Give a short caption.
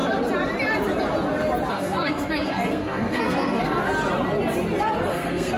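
People talking, several voices overlapping in continuous chatter.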